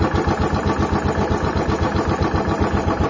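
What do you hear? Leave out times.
Royal Enfield Classic 500's air-cooled single-cylinder engine idling just after a cold start, a steady even run of rapid thumps as it warms up.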